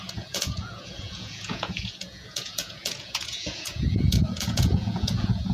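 Mustard and cumin seeds spluttering in hot ghee in a kadai: scattered sharp pops and crackles as the tempering fries. A low rumble joins about three and a half seconds in and lasts about two seconds.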